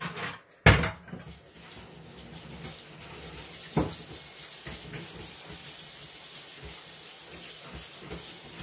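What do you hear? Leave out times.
Tap water running steadily into a sink.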